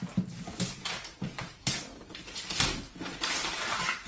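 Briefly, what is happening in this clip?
Gift-wrapping paper being torn and crumpled off a large cardboard box, in irregular rustling and ripping bursts.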